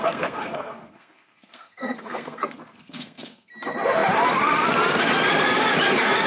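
Traxxas RC car's motor and gears whining in short stop-start bursts, then from about four seconds in a long run with the whine rising in pitch as the car speeds up across the floor.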